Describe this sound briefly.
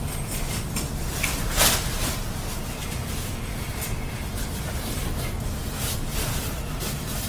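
Steady low hum of a laundromat's running machines.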